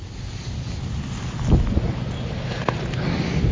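Wind buffeting a GoPro's microphone: an uneven low rumble throughout, with a soft bump a little under one and a half seconds in.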